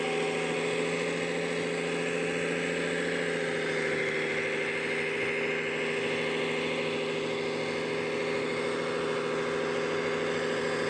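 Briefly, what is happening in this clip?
Steady engine drone from radio-controlled construction models at work, with a higher whine that rises and falls.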